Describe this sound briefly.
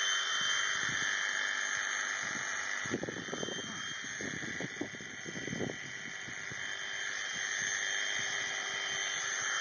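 Electric sheep-shearing handpiece running steadily through a sheep's fleece, a constant motor whine whose strength swells and dips as the comb works through the wool. Short low handling sounds come now and then.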